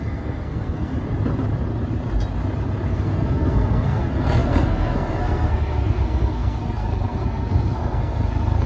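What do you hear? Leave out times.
David Brown 995 tractor's three-cylinder diesel engine running steadily while towing a trailer heavily loaded with firewood logs.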